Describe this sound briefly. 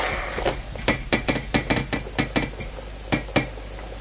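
Electric blender puréeing pea soup.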